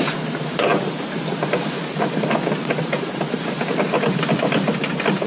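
Hand tools clinking and tapping on metal parts in a skid steer's engine bay during a fuel filter change: two sharp knocks near the start, then a string of small irregular clicks.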